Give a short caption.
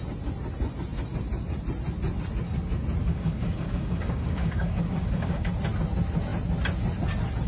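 Steam traction engine working under heavy load, pulling a many-bottom John Deere gang plow through sod: a steady, heavy rumble.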